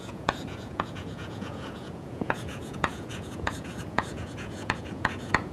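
Chalk on a chalkboard as words are written by hand: a faint string of short, irregular taps and scratches.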